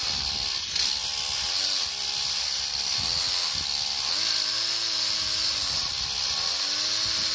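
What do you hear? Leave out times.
Chainsaw engine running at full throttle while ripping a lengthwise slab cut through an ash log in an Alaskan chainsaw mill. Its pitch sags and recovers again and again as the chain loads up in the wood.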